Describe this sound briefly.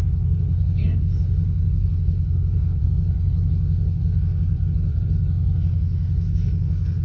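A 4x4's engine idling steadily, heard from inside the cab as a constant low drone, with faint voices now and then.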